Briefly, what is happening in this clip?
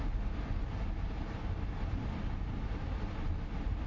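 Steady low rumble of a VIA Rail passenger train under way, heard from inside a coach.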